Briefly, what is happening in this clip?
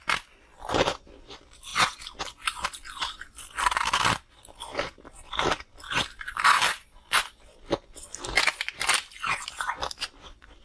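Ice being bitten and chewed close to a clip-on microphone: irregular crunching and cracking throughout.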